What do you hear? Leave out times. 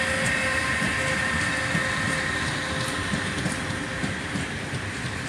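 Pesa Gama electric locomotive approaching and passing with a steady whine in several tones that grows louder.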